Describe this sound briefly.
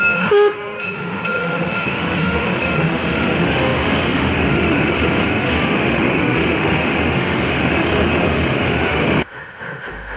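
Narrow-gauge 2-10-2 tank steam locomotive 99 1758-4 (DR class 99.73) running with a train while sounding its whistle in long multi-tone blasts.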